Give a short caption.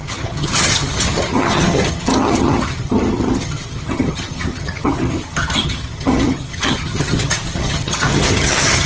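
Maltese puppies playing in a pen: paws scrabbling and the nylon play tunnel and bedding rustling and crinkling in irregular bursts.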